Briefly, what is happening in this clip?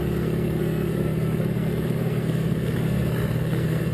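The Harvard II's Pratt & Whitney R-1340 Wasp nine-cylinder radial engine and propeller running steadily in flight, a loud droning heard from inside the open-framed cockpit with wind noise over it.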